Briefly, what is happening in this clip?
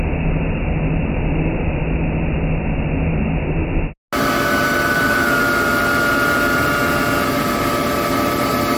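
Hankook PROTEC-9NC CNC lathe turning a stainless steel roll under flood coolant: a steady machine hum with a steady high cutting tone.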